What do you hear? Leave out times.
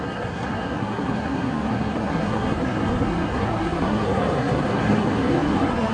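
Bandit wood chipper and excavator engines running steadily.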